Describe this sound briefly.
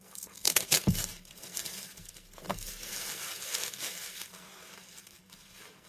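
Plastic shrink-wrap being torn and crumpled off a sealed trading-card box.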